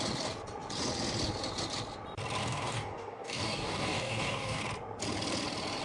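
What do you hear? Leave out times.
Wood lathe turning a large wooden blank while a hand-held turning tool cuts into it.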